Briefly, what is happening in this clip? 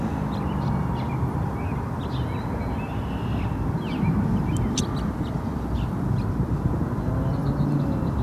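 Outdoor background: a steady low rumble of ambient noise with scattered short, high bird chirps.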